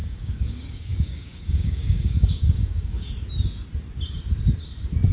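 Wind buffeting the microphone as an uneven low rumble, with small birds chirping faintly.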